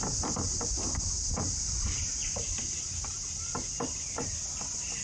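Steady high-pitched insect chorus of crickets, with irregular light knocks and taps scattered through it.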